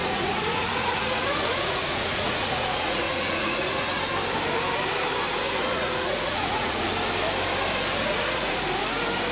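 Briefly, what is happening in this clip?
Several RC truggies racing together, their engines revving up and down in an overlapping, steady din, with voices mixed in.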